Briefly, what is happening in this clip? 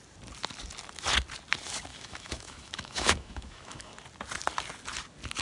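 Light-green slime being kneaded, squeezed and stretched by hand, giving rapid clicking, popping and crackling in bursts with short pauses between them.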